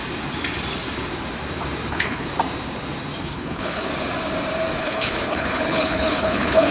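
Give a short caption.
Alstom Citadis low-floor electric tram running on street track: a steady rumble of the wheels on the rails.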